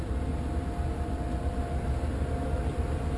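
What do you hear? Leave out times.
Steady low rumble of a vehicle in motion, with a faint constant hum over it.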